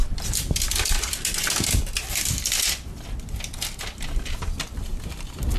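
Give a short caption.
Cables and their plugs being handled and dragged on a workbench.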